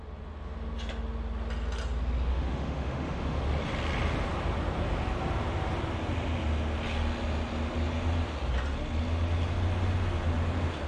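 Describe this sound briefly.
Leitner LH500 snowcat's MAN D2866 six-cylinder diesel working under varying load while it pushes and spreads maize silage, with its tracks running over the pile.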